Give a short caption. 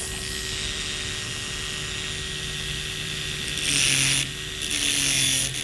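Two electric dental straight handpieces spinning with a steady high whine.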